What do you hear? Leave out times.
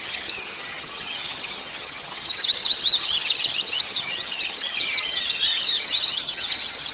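Several songbirds singing at once.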